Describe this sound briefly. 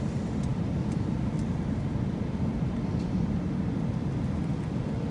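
Steady engine and airflow noise inside the cabin of an Airbus A321-200 airliner on its descent, heard from a seat over the wing.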